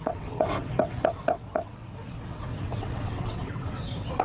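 Cleaver chopping garlic on a wooden cutting board: about seven quick chops over the first two seconds, a pause, then one more chop near the end.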